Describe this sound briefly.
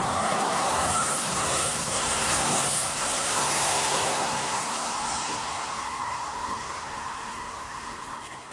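South West-liveried diesel multiple unit passing the platform at speed, its wheels running on the rails over the steady hum of its diesel engines.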